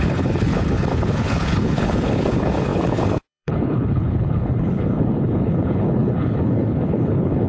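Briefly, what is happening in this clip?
Steady rumble of wind buffeting the microphone over a motorcycle engine running while riding.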